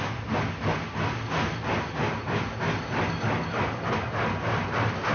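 Steam locomotive chuffing in a steady rhythm of about four chuffs a second, each chuff a burst of hiss, over a steady low rumble.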